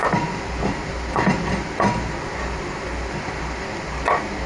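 A utensil scraping grated carrot off a wooden cutting board into a frying pan, with about five sharp knocks and clinks against the board and pan, some with a short metallic ring.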